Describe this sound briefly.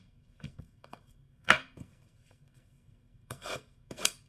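Sharp taps and knocks of hockey cards and a card box being handled on a tabletop.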